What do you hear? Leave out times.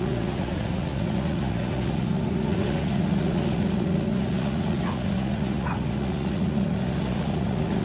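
Truck-mounted leaf vacuum loader running steadily and sucking up raked leaves through its wide intake hose.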